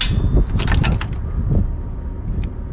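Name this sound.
motorcycle switches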